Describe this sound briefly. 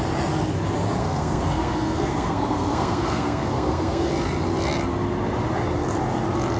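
A pack of dirt-track speedway cars racing, their engines running together in a loud, continuous drone. The pitch rises and falls as the cars accelerate out of the bends.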